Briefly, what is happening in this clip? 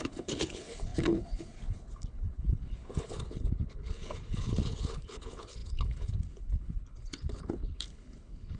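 Gear being handled aboard a plastic kayak: irregular scrapes, rustles and knocks as a fishing rod is moved and the lid of a foam minnow bucket is opened and handled.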